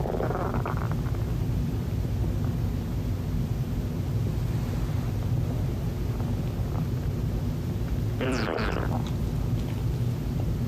Sound effects > Animals
Dog Upset Stomach
The closeup sound of a dog's upset stomach gurgling.